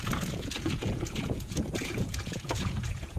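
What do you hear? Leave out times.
Wind buffeting the microphone in a continuous low rumble, with repeated knocks and rattles as a wire-mesh trap is handled on a boat deck.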